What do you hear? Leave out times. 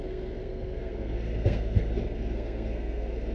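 Bobcat S300 skid-steer loader's diesel engine running close by, its pitch and level shifting as the machine works and drives.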